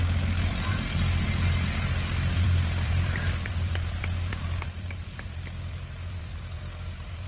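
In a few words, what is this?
tractor engine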